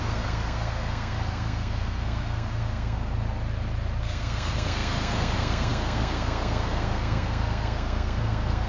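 Sea waves breaking and washing up the sand in a steady rush that swells about halfway through, over a steady low rumble.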